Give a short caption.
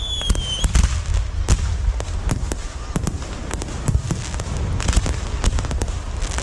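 Fireworks going off: a rapid run of sharp bangs and crackles over a steady low rumble.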